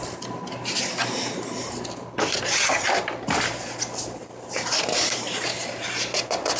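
Pages of a Leuchtturm 1917 sketchbook being turned and handled: paper rustling in several short bursts, the loudest about three seconds in.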